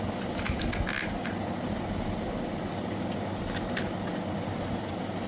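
A few small sharp clicks and taps of hair-clipper parts being handled during disassembly, in two brief clusters, over a steady low hum.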